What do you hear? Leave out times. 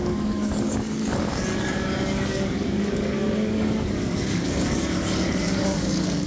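Historic 1960s–70s sports-prototype race cars passing at racing speed, their engines revving up and down through gear changes.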